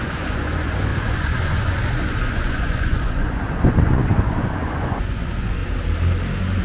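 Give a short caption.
Road traffic on a town street: a steady hum of vehicles.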